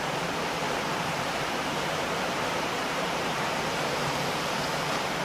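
A steady rushing hiss with a faint low hum under it, and a couple of light clicks near the end.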